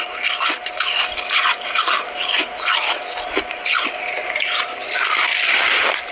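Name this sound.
frost eating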